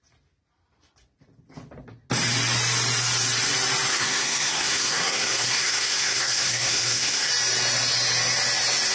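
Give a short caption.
Corded DeWalt circular saw ripping a sheet of thin luan plywood underlayment.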